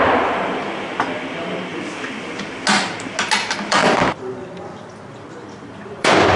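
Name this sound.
rifle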